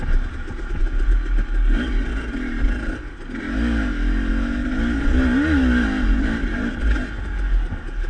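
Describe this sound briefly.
KTM dirt bike engine fitted with a SmartCarb carburettor, revving up and down over and over as the bike climbs rough single track. A low rumble runs underneath, with occasional sharp knocks as the bike bounces over rocks.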